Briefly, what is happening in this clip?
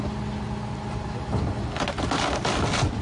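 Rear compactor of a Mercedes Econic refuse truck (Faun Variopress body) crushing an upholstered armchair into the body. The engine runs steadily under the hydraulic load while the chair's wooden frame cracks and snaps in sharp knocks.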